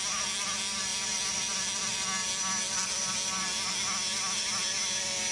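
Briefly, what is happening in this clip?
Die grinder running with a steady high whine, its sanding cartridge roll smoothing the cast aluminum wall of an LS1/LS2 cylinder head's exhaust port, the finishing pass that cleans up the rough-grit marks.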